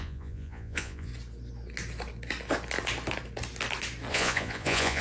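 Crinkly plastic toy packaging being handled and opened by hand, a rapid irregular crackling that starts about two seconds in and grows louder toward the middle.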